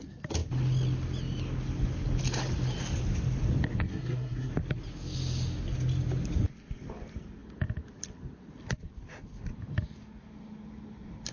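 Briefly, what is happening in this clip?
Knocks and clatter of gear being handled on a fiberglass boat deck.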